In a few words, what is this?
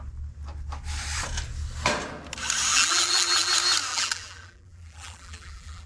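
grease gun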